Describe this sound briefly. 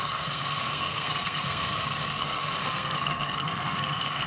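Unpowered gravity racer coasting downhill at speed: a steady rush of wind on the onboard microphone with the wheels rolling on asphalt, and a thin steady whine running through it.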